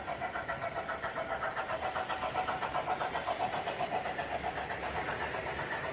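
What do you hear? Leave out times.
Sound from an MTH Premier O-scale LMS Duchess class model steam locomotive as it runs: its onboard sound system puffs out steam chuffs, with the rolling noise of the model train on the track.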